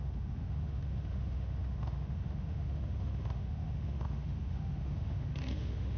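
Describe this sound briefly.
Many motorcycle engines running together in a steady low rumble as a large group of riders gathers.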